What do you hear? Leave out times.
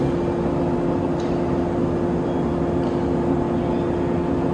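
JR 115 series electric train standing at the platform, its onboard equipment humming steadily with one held tone over a running noise.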